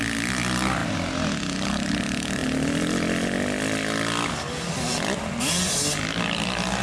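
Motocross bike engines racing round a dirt track, their note repeatedly climbing and falling as the riders work the throttle through the turns. About four seconds in, one engine's long climb cuts off sharply as the rider shuts the throttle.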